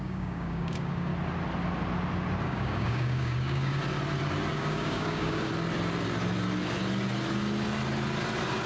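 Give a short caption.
Lexus GX470's 4.7-litre 2UZ-FE V8 with a straight-piped exhaust (muffler removed), accelerating hard through a tunnel. The exhaust note climbs in pitch as it revs out.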